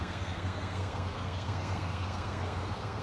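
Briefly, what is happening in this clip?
Road traffic and a car engine humming, with the calls of a large flock of birds overhead heard as many short, high chirps throughout.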